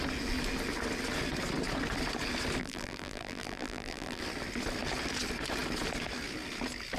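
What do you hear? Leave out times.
Transition Sentinel 29er full-suspension mountain bike ridden along a dirt trail: steady tyre rumble over the ground with frequent knocks and rattles from the bike, getting louder and softer as the terrain changes.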